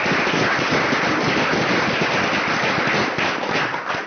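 Audience applauding, with one person clapping close to the microphone; the clapping dies away near the end.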